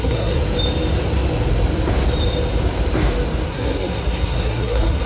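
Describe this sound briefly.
Buenos Aires Subte Line E train running, a steady low rumble with a constant hum.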